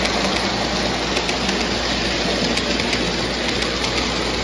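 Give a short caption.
O gauge three-rail model freight train running past on tubular tinplate track.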